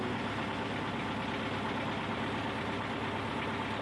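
Small sailboat's engine running steadily at low cruising speed, pushing the boat slowly along the river.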